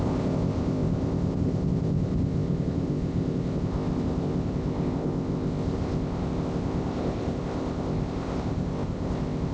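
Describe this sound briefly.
Breaking ocean surf and foaming wash swirling around the microphone in the shallows: a steady, heavy rushing noise, with strong wind buffeting the microphone.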